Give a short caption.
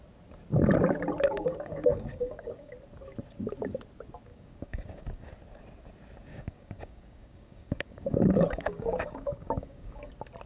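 Underwater water noise from a swimmer in a pool, picked up by a GoPro in its waterproof housing. Irregular bursts of bubbling and rushing water come with quiet gaps between them.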